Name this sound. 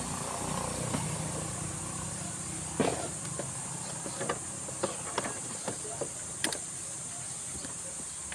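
vehicle engine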